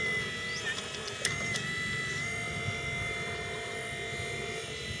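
Radio-controlled model excavator's motors whining steadily while its bucket tips soil into a model dump truck, with two short clicks about one and a half seconds in.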